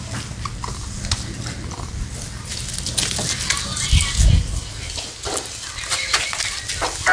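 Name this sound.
rooster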